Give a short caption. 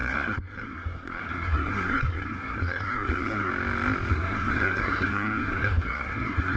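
Racing quad's engine running hard at high revs, its pitch rising and falling with the throttle, picked up by the onboard camera, with frequent knocks as the ATV crosses rough dirt.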